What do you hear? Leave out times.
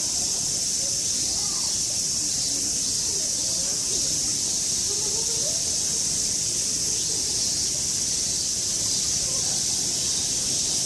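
Steady, high-pitched drone of a summer cicada chorus, even in level throughout.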